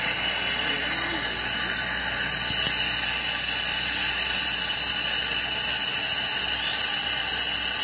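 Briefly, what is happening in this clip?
Steady high-pitched hiss with a buzzing, trilling edge, unchanging throughout, with no distinct knocks or splashes standing out.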